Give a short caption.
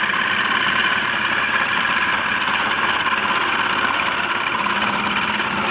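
A turning tool cutting into a spinning bowl blank of dead ash on a wood lathe, a steady cutting hiss over the lathe motor's hum.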